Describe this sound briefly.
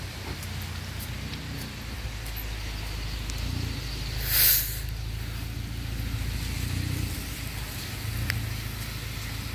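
Low rumble of car engines and traffic in a wet car park.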